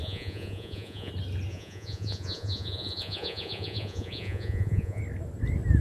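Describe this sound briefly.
Small birds singing.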